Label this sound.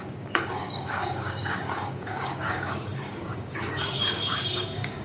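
spoon stirring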